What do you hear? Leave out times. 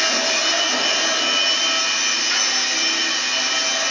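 Techno Isel CNC router running.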